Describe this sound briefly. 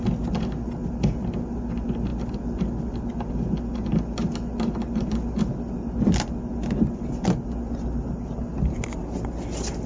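Countertop pieces being handled and screws turned in by hand: irregular light clicks and knocks, a few louder thuds, over a steady low hum.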